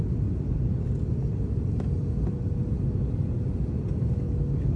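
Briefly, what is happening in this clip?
Strong wind rumbling over the microphone, with a steady faint hum underneath.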